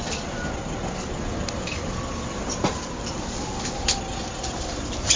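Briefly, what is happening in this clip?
JR East E231-500 series Yamanote Line electric train running, heard from inside the car: a steady low rumble of wheels on rail with a few sharp clicks from the track. The traction motors' whine slides slowly down in pitch as the train slows for its station stop.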